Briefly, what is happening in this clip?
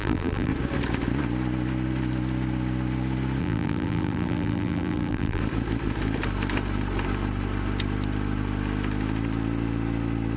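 Kawasaki ZX10R's inline-four engine heard from onboard, running at modest revs on a gravel track.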